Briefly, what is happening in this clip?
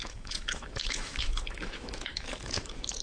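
Close-miked eating of sea snail meat: wet chewing and biting, with a dense patter of small mouth clicks and smacks.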